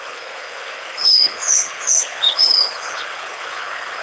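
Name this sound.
flycatcher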